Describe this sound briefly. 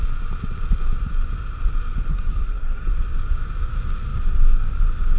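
Wind buffeting the action camera's microphone as a mountain bike coasts fast down a paved road, with a steady whir from the wheels that holds constant.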